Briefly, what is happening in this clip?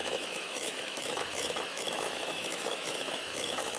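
Electric mixer beating butter and icing sugar into frosting: a steady motor whine with the beaters clattering and ticking against the bowl.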